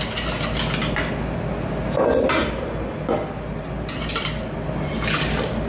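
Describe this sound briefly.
Scattered clinks and knocks of small glass and ceramic bowls and utensils being handled on a counter, with a wire whisk in a ceramic bowl.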